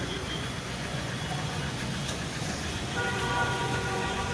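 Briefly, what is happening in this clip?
SUV engine idling steadily under the chatter of a small crowd, with a few sharp thumps.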